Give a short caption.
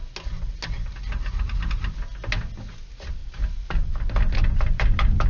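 Wooden spatula stirring and scraping fish and vegetables in a nonstick frying pan.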